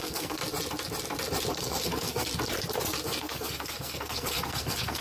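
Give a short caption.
International Harvester Famous 1 hp hit-and-miss gas engine running: a fast, even clatter of its valve and igniter gear.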